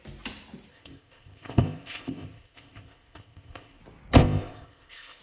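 Ram 1500 pickup truck door: a few clicks and knocks from the handle and latch, then the door shutting with a solid thunk about four seconds in.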